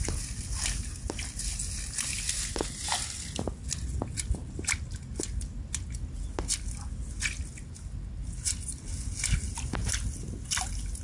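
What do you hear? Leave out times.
Scissors snipping through the stems of a flowering rush (Butomus umbellatus) at their base, cutting the plant back to just above the rhizome: a run of irregular sharp clicks and crunches. Water drips and sloshes around the plant.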